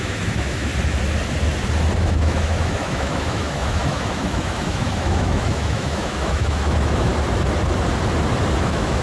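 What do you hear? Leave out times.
Rain-swollen river in flood, muddy water rushing steadily and spilling over a low concrete dam.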